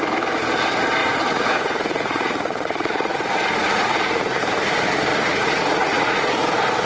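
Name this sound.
helicopter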